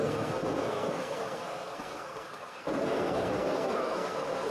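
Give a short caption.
Plastic blow-molding machine running.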